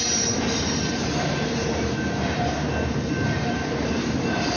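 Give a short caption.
Union Pacific double-stack intermodal train passing close by: loaded well cars rolling with steady wheel-and-rail noise, clacking over joints and flanges squealing.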